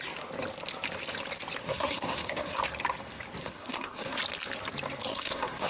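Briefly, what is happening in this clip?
Water poured from a plastic jug over a wet puppy standing in a plastic tub, trickling and splashing unevenly as shampoo is rinsed from its coat.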